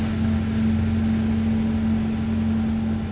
Amasia, Arménie - The small Amasia city soundscape
Sound of the center of Amasia, during a 20 minutes lunch break. Bird singing, old cars passing, some people at work.
Armenia, 12 September